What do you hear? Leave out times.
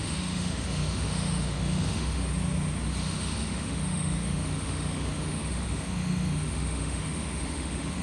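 Scratchboard nib scraping the black coating in short strokes now and then, a faint hiss over a steady low mechanical hum.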